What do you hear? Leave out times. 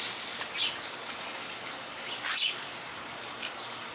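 Birds chirping outdoors: a few short, high chirps that fall in pitch.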